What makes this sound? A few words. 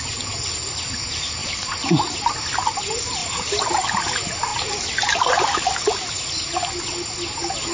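water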